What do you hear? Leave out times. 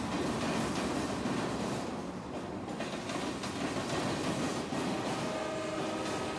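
Norfolk Southern freight train's diesel locomotive horn sounding one long chord blast as the train approaches.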